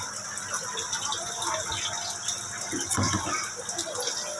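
Water splashing and trickling in a goldfish pond as fish are tipped from a plastic tub into it, with one brief louder sound about three seconds in.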